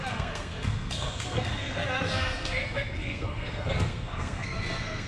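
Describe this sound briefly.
Volleyball thumping off hands and bouncing on a hardwood gym floor, a few sharp knocks in a large hall, among players' voices.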